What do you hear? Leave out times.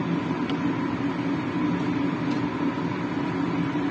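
Steady hum of a kitchen appliance running beside the cooktop.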